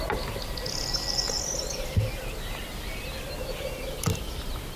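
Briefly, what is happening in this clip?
Sharp clicks of a metal fork and knife against a wooden plate.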